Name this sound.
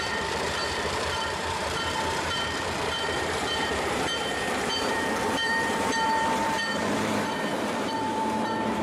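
train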